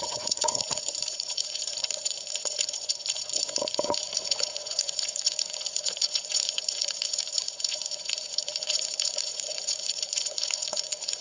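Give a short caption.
Seawater sloshing and bubbling around a camera held half-submerged at the surface over a coral reef.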